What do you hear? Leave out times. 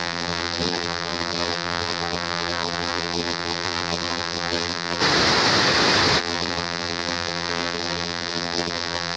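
The Saptakoshi River in flood, rushing and churning past the Koshi Barrage: a loud, steady rush of turbulent floodwater.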